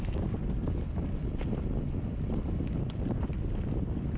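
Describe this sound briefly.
Wind rushing over the microphone of a gravel bike moving fast, over the steady rumble and crunch of tyres rolling on loose gravel, with a scatter of small clicks and knocks from stones and bumps.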